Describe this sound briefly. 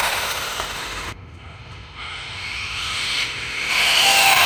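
Dual-motor Arrma Infraction RC car with brushless motors driving past on pavement.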